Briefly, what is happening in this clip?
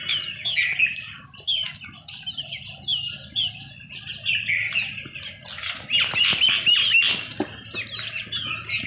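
A flock of young desi chickens calling while they forage.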